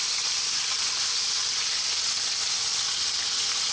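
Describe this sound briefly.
Flour-dusted whole sardines shallow-frying in hot sunflower oil in a skillet: a steady, even sizzle.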